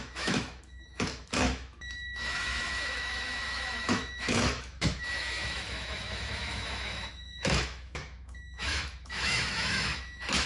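Ryobi cordless driver driving screws through a shade bracket up into wooden window trim. A few knocks as the bracket and screw are set in place, then the driver runs steadily for about five seconds, a sharp click, and it runs again briefly before stopping.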